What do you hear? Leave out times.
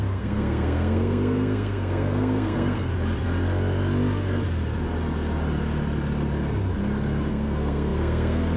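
Can-Am Outlander quad's engine running under throttle while being ridden.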